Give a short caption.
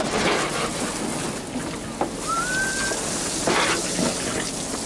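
Steady rushing, splashing water on a boat deck.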